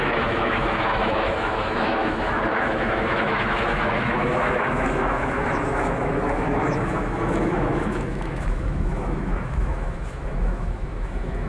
Taitung City, Taiwan - Walking along the river
Walking along the river, Fighter flight traveling through, Zoom H6 M/S
Taitung County, Taiwan, 15 January 2014